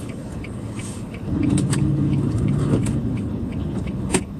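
Road traffic heard from inside a car's cabin at a traffic light: a steady low engine hum, with the engine sound growing louder about one and a half seconds in as the queue starts to move. A light, regular ticking runs under it, and there is a single sharp click near the end.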